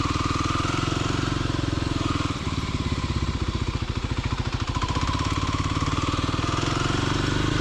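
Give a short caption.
Motorcycle engine running while riding off-road, its revs rising and falling several times as the throttle is opened and closed.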